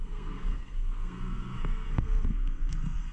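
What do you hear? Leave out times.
Dirt bike engine running and revving while riding, its pitch rising and falling several times, with sharp knocks and rattles from the bike going over rough ground.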